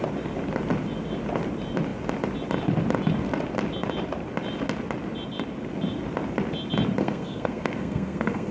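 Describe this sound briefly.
Many fireworks going off at once: a continuous rumble of overlapping bangs and crackles, with a few louder bangs standing out.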